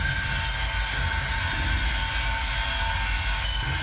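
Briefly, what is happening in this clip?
Steady underwater noise picked up by a camera in its waterproof housing: a constant low rumble with two steady whining tones, and brief high squeaks now and then.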